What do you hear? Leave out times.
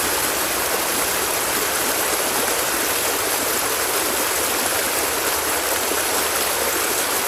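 Water of a stream running steadily, an even, unbroken sound of flowing water.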